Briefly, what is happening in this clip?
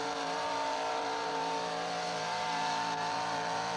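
Modified pulling tractor's engine at full throttle, blaring through its open exhaust stacks as it drags the sled, holding a loud, steady pitch.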